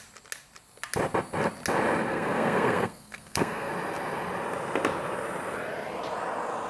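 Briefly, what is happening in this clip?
Handheld propane torch: a few sharp clicks.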